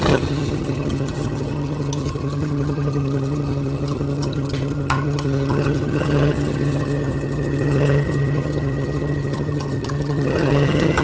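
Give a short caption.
A motor engine running, its drone swelling and fading several times with rises and falls in pitch, under a few faint clicks.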